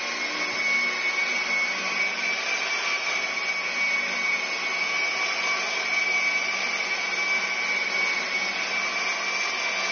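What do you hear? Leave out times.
Electric rotary polisher with a foam pad running against car paint.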